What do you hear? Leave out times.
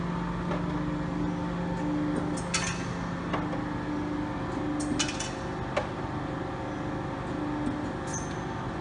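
Sunrise PM-120LT 120-ton CNC hydraulic punching machine running a punch program.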